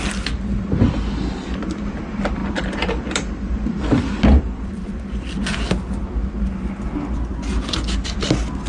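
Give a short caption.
Cardboard shipping box being handled and its packing tape slit with a knife.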